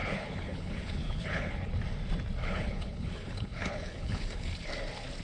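Wind rumbling on the microphone of a cyclocross bike riding over a wet, muddy course, with the rider's hard breathing about once a second.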